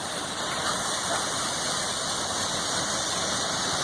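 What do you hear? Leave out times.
Train cars passing close, with wheels clattering and squealing on the rails.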